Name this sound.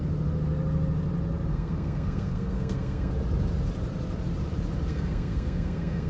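car interior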